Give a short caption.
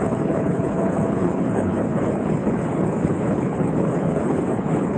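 Motorcycle ride at steady speed: a constant loud rush of wind and road noise on the motorcycle-mounted microphone, with the engine running underneath.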